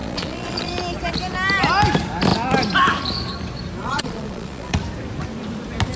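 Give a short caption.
A basketball game in play: the ball bouncing on the court, sneakers squeaking in short high chirps, and players shouting.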